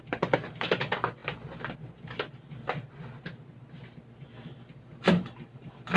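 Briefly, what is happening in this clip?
Cleaver chopping spring onions on a plastic cutting board.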